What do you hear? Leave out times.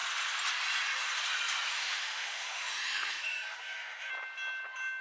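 Tail end of a long loaded freight train rolling past: tank cars and a covered hopper, their steel wheels clacking over the rail joints.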